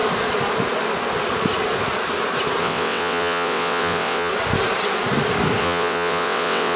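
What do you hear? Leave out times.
Honey bees buzzing at a hive entrance, the steady drone of many bees flying in and out.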